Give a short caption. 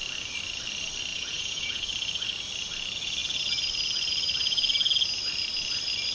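Insects chirping at night in repeating high trills.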